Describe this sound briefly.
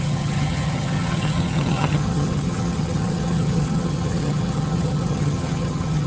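Pressure washer's gas engine running steadily under an even hiss, with no change in speed.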